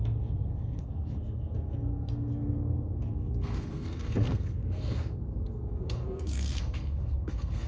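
Plastic bag crinkling and rustling as an oil pump is handled in it, with one sharp click about four seconds in. A steady low hum underneath.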